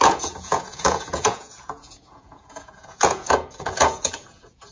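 Kitchenware clacking as a flan mold is handled to spread hot caramel around it: about four sharp knocks in the first second and a half, then four more after a pause.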